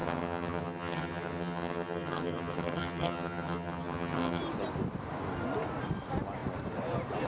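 Steady din of a tow boat's engine, with wind on the microphone and indistinct voices of the crowd.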